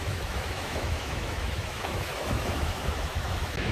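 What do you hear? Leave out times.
Sea surf washing and breaking among the boulders of a rocky shore, a steady rush of water, with wind rumbling on the microphone underneath.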